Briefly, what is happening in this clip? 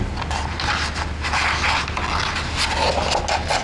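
Pages of a hardback picture book being turned by hand: paper rustling and sliding, with a few light clicks, over a faint low hum.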